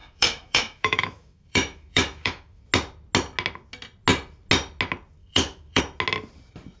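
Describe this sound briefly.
Hammer forging wrought iron on a steel anvil.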